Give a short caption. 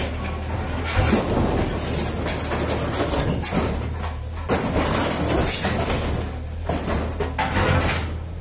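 Yanmar SV18 mini excavator's three-cylinder diesel engine running steadily.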